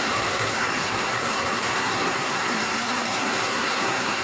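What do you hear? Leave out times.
Powered cutter spindle running steadily while milling a tooth into a gear blank on the lathe, a loud dense machine noise with a steady hum and high tones.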